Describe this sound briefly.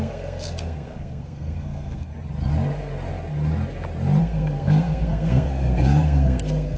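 Car engine running at crawling speed as a tyre rolls over and crushes things.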